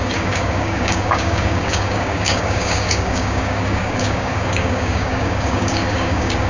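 Eating sounds: scattered small clicks and smacks as fingers pick through rice and fried chicken on the paper wrapping, with chewing, over a steady low hum.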